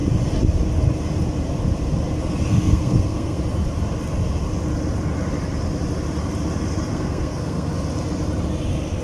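Wind buffeting the microphone at the water's edge, a steady, uneven low rumble.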